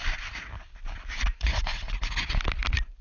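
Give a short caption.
Rustling and scraping of dry grass and scrub brushed by someone walking through it, with footsteps and handling thumps.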